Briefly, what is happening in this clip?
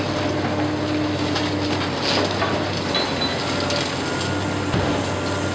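Hydraulic demolition excavator working a concrete building with its shear: the diesel engine and hydraulics run steadily, with tones that come and go under load, while concrete cracks, crunches and rubble clatters down in frequent sharp hits.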